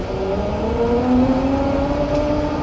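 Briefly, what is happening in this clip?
Auto-rickshaw engine running as the vehicle drives.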